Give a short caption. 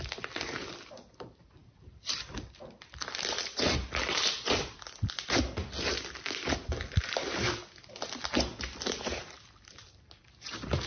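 Pink clay-and-glitter slime being stretched, pressed and kneaded by hand, giving dense runs of crackling clicks.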